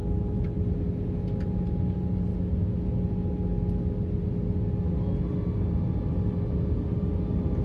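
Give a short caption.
Steady cabin noise of an Airbus A320-family jet in descent: a low rumble of engines and airflow with a steady engine hum.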